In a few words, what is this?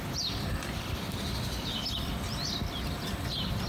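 bird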